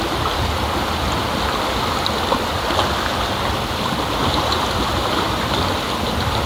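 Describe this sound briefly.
Sea water washing and trickling over rocks at the foot of a cliff: a steady rush with small scattered splashes.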